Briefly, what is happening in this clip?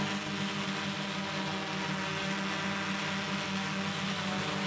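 Steady motor drone, a many-toned hum whose pitch wavers slightly but never stops.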